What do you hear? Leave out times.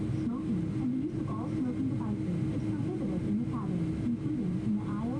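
Cabin noise of a Boeing 777-200 taxiing: a steady drone from the jet engines at taxi power with a constant hum. Indistinct passenger chatter runs underneath.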